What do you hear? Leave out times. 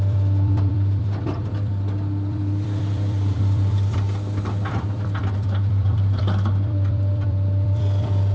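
JCB JS 235 HD tracked excavator heard from inside its cab: the diesel engine runs steadily under load.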